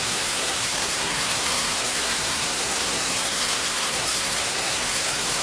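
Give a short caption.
Steady hiss of an RTL-SDR receiver demodulating FM on the BlueWalker-3 satellite's 437.5 MHz downlink.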